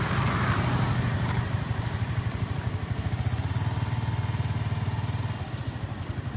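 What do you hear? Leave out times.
An engine running steadily, a low even rumble that stays on throughout.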